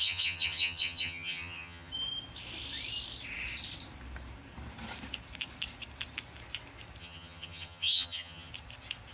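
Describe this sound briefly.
Canary singing: long phrases of fast trills and rapid repeated notes, one phrase after another with short gaps.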